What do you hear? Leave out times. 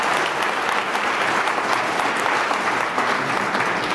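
Audience applauding.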